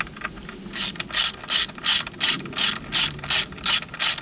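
Hand socket ratchet wrench worked back and forth to run down bolts. Its pawl clicks in short bursts on each return swing, about three a second, starting about a second in.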